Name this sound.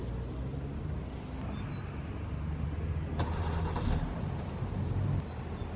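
car exhaust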